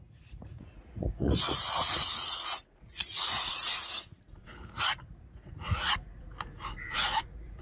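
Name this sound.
file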